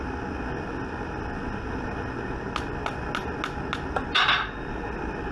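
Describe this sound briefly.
A wooden stick knocking on a metal bullet mold.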